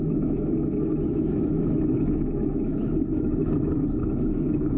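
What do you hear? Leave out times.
Ultra4 off-road race car's engine running loud and steady as the car drives, heard close from the car itself.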